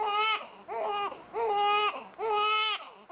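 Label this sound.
baby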